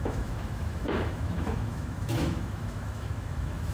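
Two short knocks about a second apart, the second louder: kitchen things being handled.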